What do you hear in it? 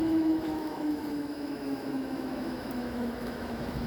Sound effects > Vehicles
26tram passingintown
A tram is passing by in the city center. The speed slows down initially, but then remains the same for the rest of the audio track. Recorded in Tampere with a samsung phone.
public-transportation, traffic